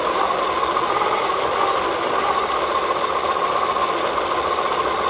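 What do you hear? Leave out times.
Toy remote-control car's small electric motor and gears whirring steadily as its wheels spin in place on concrete in a burnout.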